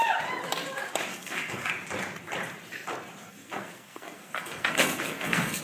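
Irregular thuds and footfalls of costumed fighters rushing across a stage and clashing with padded LARP weapons and shields, with shouting voices. The knocks grow denser and louder near the end.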